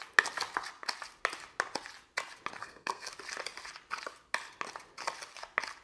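Metal spoon stirring a dry spice rub of salt, pepper and ground spices in a plastic bowl: a steady run of short scraping strokes, about two or three a second.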